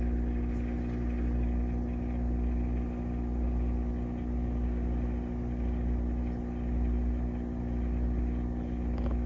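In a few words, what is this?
aquarium equipment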